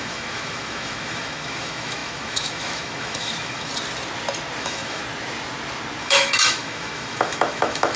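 Steel cooking pots clinking and knocking together over a steady hiss: a loud clatter about two-thirds of the way in, then a quick run of about seven ringing taps near the end.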